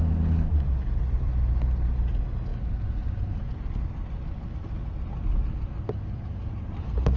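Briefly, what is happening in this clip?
RV engine running as the vehicle pulls away and drives on, its low drone swelling and easing several times with the throttle.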